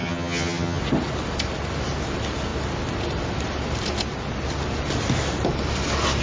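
Scissors snipping through ribbon, trimming the tails of a bow: a few short sharp snips spaced apart, over a steady low hum.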